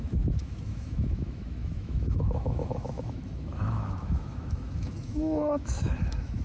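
Wind buffeting the microphone as a low rumble, with a few brief, indistinct voice sounds about two and a half and five and a half seconds in.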